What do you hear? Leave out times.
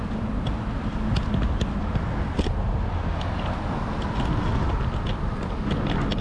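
Steady wind rumble on a GoPro Hero 9 Black's microphone while riding a bicycle, mixed with road traffic alongside. Scattered short clicks and knocks from the bike come through over the rumble.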